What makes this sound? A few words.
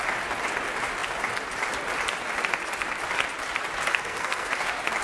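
applause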